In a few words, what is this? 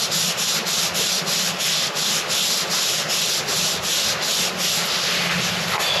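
cloth rubbing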